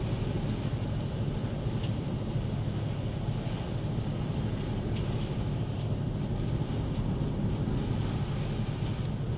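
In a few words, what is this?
wind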